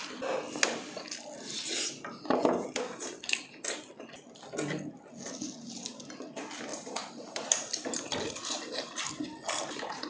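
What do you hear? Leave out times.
Close-up eating sounds: crispy fried chicken crunching and crackling as it is bitten and torn, with chewing and lip smacks. Irregular clicks of food and plastic sauce cups being handled come in between.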